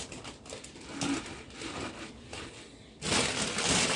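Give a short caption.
Plastic bag crinkling and fresh spinach leaves rustling as they are pulled out of the bag and pushed into a glass blender jug.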